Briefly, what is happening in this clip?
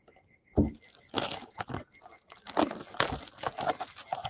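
Clear plastic shrink wrap being cut and torn off a cardboard trading-card hobby box.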